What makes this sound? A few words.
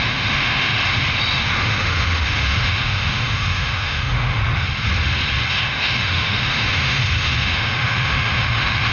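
wind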